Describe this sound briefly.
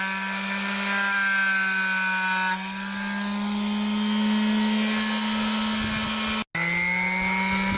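Electric detail sander with a triangular pad running steadily while sanding a wooden window sash: a constant motor hum with a buzzing overtone, its pitch wavering slightly.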